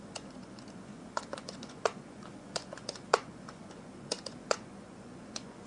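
Calculator keys pressed one after another, about a dozen irregular clicks as a sum is keyed in.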